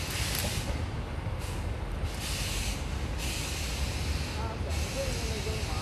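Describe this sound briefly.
Outdoor ambience.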